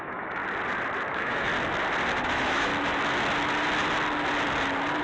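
Electric motor and propeller of a Multiplex Easy Star II RC plane in flight, heard from its onboard camera: an E-Flite Park 450 brushless motor turning an APC 7x5e prop, giving a steady whine under loud wind rush on the microphone, its pitch sagging slightly near the end.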